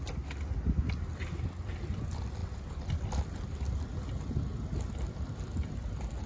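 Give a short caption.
Rumble and rattling clicks of a bicycle ridden over a bumpy sidewalk.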